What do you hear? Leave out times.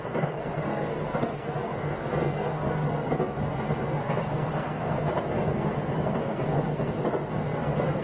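JR East 701-series electric train running at steady speed, heard from inside its rear cab: wheels rumbling on the rails with scattered clicks over the track and a constant low hum.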